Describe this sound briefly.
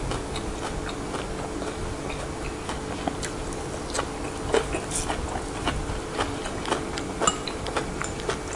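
Close-up mouth sounds of a person chewing and crunching fresh raw vegetables dipped in frog chilli dip (pon kob). Scattered sharp clicks and crunches come throughout.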